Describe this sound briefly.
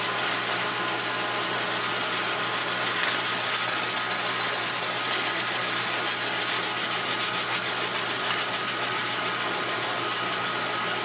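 Metal lathe taking a turning cut with an indexable insert tool: a steady high hiss of the cut over the steady low hum of the lathe's drive motor.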